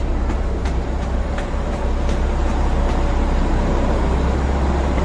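Footsteps climbing stone stairs at a steady pace, about two to three steps a second, over a steady low rumble of a busy rail station hall.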